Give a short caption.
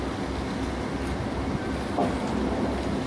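Steady low drone of a crane engine running.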